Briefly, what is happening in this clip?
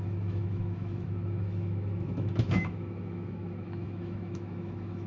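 A spatula stirring thick rice pudding in an aluminium pot: scattered scrapes and clicks.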